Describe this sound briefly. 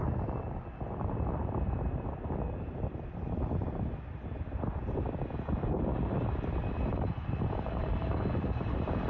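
Korean Air Boeing 777-300ER's two GE90 turbofan engines on final approach, a steady jet noise with a faint high whine.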